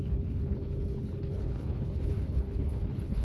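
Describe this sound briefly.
Steady road and engine noise heard inside a moving vehicle's cab: a continuous low rumble with a constant hum over it.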